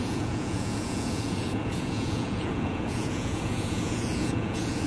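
Aerosol spray-paint can hissing as paint is sprayed onto a van's hood, in long bursts with three short breaks between them, over a steady low rumble.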